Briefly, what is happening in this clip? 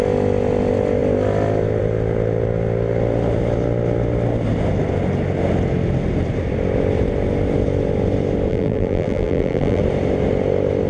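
Motorcycle engine running while riding, its note holding steady for stretches and changing pitch several times as throttle and gears change.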